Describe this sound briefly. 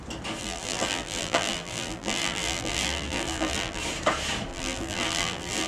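Metal tongs clinking and scraping on a charcoal kettle grill's cooking grate, in scattered knocks and clanks.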